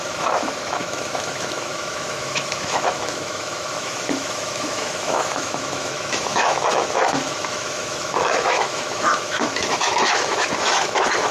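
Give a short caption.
A spoon stirring and scraping soya chunks and chopped vegetables around a pressure cooker pot over a steady sizzle.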